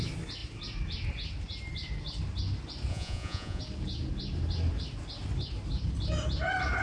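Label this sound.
rooster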